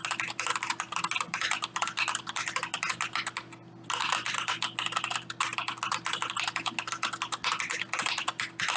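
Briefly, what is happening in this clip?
Continuous fast typing on an Atreus62 mechanical keyboard with Gateron Red linear switches and PBT keycaps: a dense clatter of keystrokes, broken by three brief pauses.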